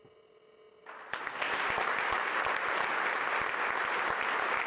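The youth orchestra's final held note fades out faintly. About a second in, the audience starts applauding and the applause stays loud, with dense clapping.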